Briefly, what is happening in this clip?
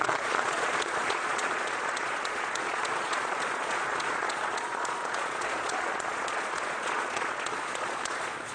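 Audience applauding.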